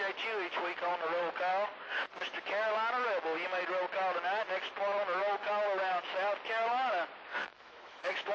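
A man's voice received over an AM CB radio, strong on the signal meter but not made out into words, with a short drop-out about seven seconds in.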